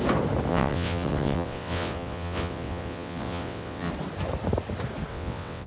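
Car crossing a steel truss bridge with the window open: loud wind and road noise, rushing river water and repeated metallic clatter from the bridge deck. Near the end it cuts abruptly to a short stretch of steady tones.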